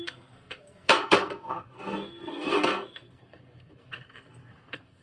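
Metal kadhai being put on a gas stove: a sharp metallic clank about a second in that rings on, a rattling clatter of metal on metal about two seconds in, then a few light clicks near the end.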